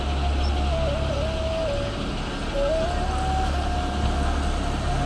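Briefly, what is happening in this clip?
Low, steady engine rumble from idling diesel coaches, with a thin wavering tone that steps up and down above it.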